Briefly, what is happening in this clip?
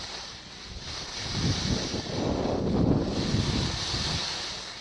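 Wind buffeting the microphone during a fast run down a groomed ski slope.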